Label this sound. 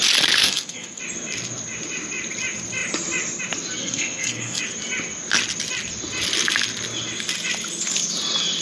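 fish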